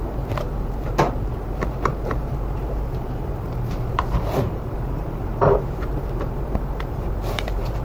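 Spoon knocking and clicking against a clear plastic tub while flour and water are stirred into pizza dough, with scattered light taps and one louder knock about five and a half seconds in.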